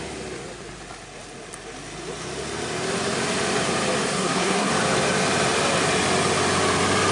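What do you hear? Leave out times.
Ford Ranger Wildtrak pickup's engine running as the truck drives over a muddy track toward the microphone.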